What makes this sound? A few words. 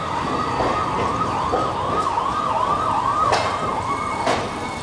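siren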